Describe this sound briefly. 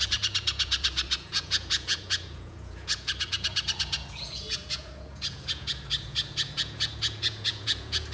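Little spiderhunter calling.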